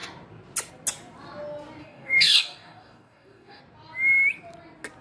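Indian ringneck parakeet giving two short, loud whistled calls, about two and four seconds in, with scattered sharp clicks between them.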